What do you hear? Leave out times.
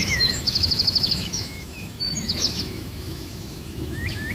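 Songbirds singing in the surrounding trees: a run of chirps and fast trills that come and go, over a low steady background rumble.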